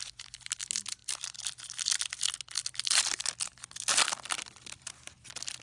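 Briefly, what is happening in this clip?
Foil baseball card packs being torn open and crinkled.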